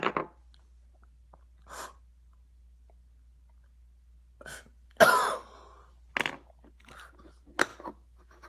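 A man coughing in a series of short, harsh coughs after drawing in smoke, the loudest about five seconds in.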